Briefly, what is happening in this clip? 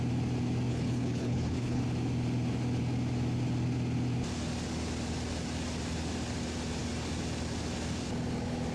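Piper Arrow's piston engine and propeller running steadily, heard inside the cockpit. The engine tone changes abruptly several times.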